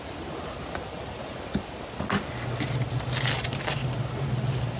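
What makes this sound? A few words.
squeegee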